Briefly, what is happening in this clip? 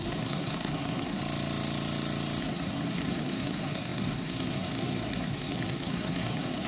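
Small electric air pump running steadily with a hum while it inflates a plastic-film envelope.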